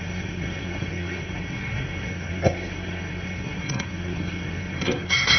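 An engine running steadily at idle, a low even hum. A light tap about two and a half seconds in, and a sharp metallic clink that rings briefly near the end.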